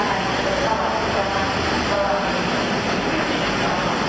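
Steady vehicle engine noise with indistinct voices of people talking.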